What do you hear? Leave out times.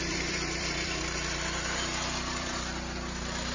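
Small single-cylinder petrol engine of a walk-behind rotary tiller running steadily under load as its tines churn garden soil.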